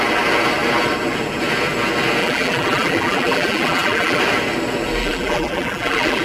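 Butane blow torch flame running steadily as it heats pewter in a casting ladle to melt it.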